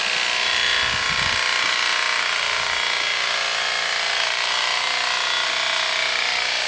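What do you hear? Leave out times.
Corded electric animal hair clippers running steadily while shaving the fur around a hot spot on a sedated dog.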